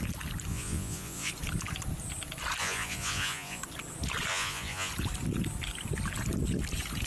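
Shallow muddy water sloshing and splashing in irregular surges as hands grope through mud and water for a catfish hidden in the bottom.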